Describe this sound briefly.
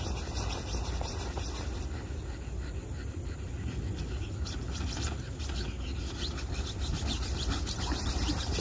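Shih Tzu puppies scrabbling on the nylon fabric of a pop-up play tent.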